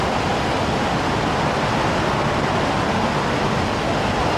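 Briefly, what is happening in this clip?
Steady outdoor background noise.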